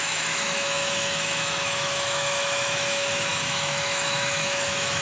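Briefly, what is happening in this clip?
BISSELL CrossWave wet/dry vacuum running steadily with a motor whine and hum while its brush roll picks up dry cereal and spilled milk.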